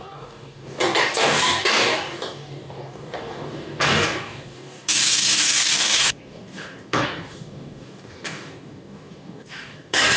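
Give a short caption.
A stainless steel cooking pot and other kitchenware being handled and set down: a string of separate clanks, knocks and clinks.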